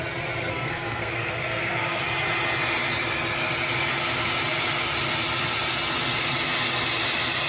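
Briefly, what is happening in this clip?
Honeybee colony buzzing, a steady drone with one held pitch, from bees massed on exposed comb in an opened irrigation valve box.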